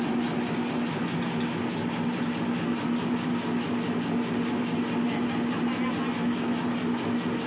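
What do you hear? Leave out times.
Meatball (bakso/pentol) forming machine driven by a 650-watt electric motor, running steadily: a constant motor hum with a fast, even mechanical rattle.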